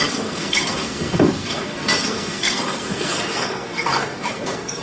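Metal cutlery clinking and scraping against dishes, with stirring noise and a few light clinks.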